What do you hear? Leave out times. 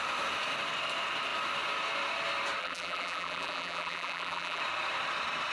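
Märklin HO scale model trains running along the layout's three-rail metal track: a steady rolling whir of wheels and motors, with a faint steady whine through it.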